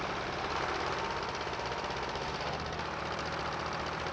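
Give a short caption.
Several diesel tractor engines running together under load, hitched in a chain and straining to pull a fully loaded sugarcane trolley out of a wet field.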